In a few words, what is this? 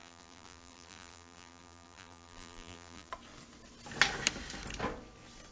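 egg cracking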